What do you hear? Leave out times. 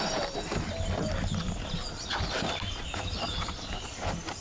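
Irregular knocks, clicks and rustles of a convertible child car seat being handled and its seat belt pulled and threaded through the seat's belt guide.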